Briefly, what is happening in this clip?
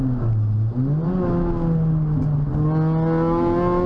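Toyota Celica T-Sport's 1.8-litre four-cylinder VVTL-i engine heard from inside the cabin under hard acceleration on track.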